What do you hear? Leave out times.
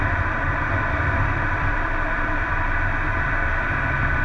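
An F-16's single jet engine heard from inside the cockpit.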